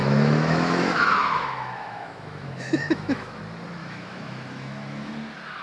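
VW 8-140 truck's turbocharged diesel engine revving, its turbo fitted with an intake comb (pente) that makes it whistle loudly. The whistle falls in pitch about a second in as the revs drop, and again near the end.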